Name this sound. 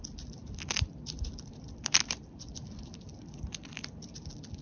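snack bag, chipmunk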